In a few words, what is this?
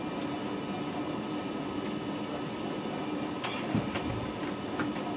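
ammunition rack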